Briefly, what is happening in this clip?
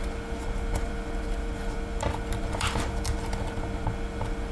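Paper handling: soft rustling and scattered light clicks as fingers press and shape layered paper poinsettia petals that are being glued together, over a faint steady hum.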